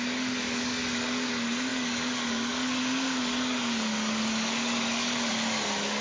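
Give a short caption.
Single-turbo diesel engine of an International Pro Stock pulling tractor running flat out under load as it pulls the weight-transfer sled: a steady high engine note over a loud hiss of turbo and exhaust.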